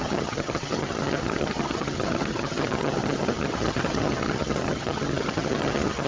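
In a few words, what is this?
rain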